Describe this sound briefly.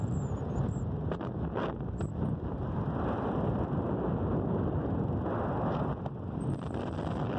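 Steady rush of wind and road noise while riding a motorcycle at speed, with the wind buffeting the microphone in brief gusts.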